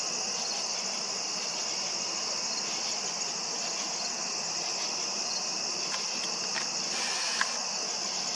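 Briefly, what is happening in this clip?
Steady high-pitched chorus of field insects trilling, with a few faint clicks.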